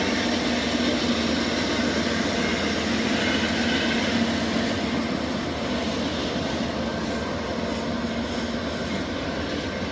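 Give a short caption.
Norfolk Southern manifest freight train rolling past close by: a steady rumble and clatter of freight-car wheels on the rails.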